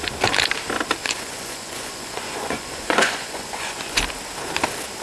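Handling noise from a handheld camera moved about inside a car's cabin: scattered light clicks, taps and rustles, the loudest cluster about half a second in and another just past the middle.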